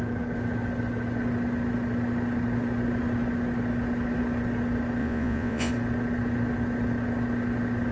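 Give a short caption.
Outdoor central air-conditioner condenser unit running just after power-up, its newly replaced condenser fan motor spinning the fan: a steady hum over an even rush of air.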